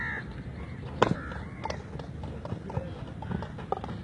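Field hockey sticks striking a hard ball: one sharp crack a little over a second in, then a run of lighter clicks. A short high call sounds at the very start.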